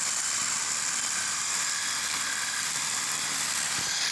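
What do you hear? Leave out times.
Electric drill with a grass-cutting attachment spinning at high speed, a steady high-pitched motor whine with the whir of the cutter through grass.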